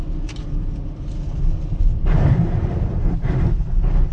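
Car driving on a wet road: a steady low rumble of the tyres and engine, with a splashing hiss as the wheels run through puddles of water standing in the ruts, about halfway through and again a second later.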